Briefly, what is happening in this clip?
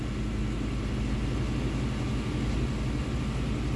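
Tecnam P2002's Rotax 912 engine and propeller droning steadily, heard inside the small cockpit.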